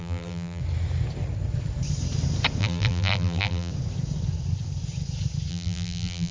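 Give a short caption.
A steady low rumble.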